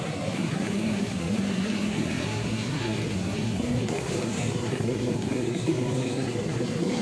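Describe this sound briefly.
Motorcycle and scooter engines running steadily, with a crowd of people talking over them.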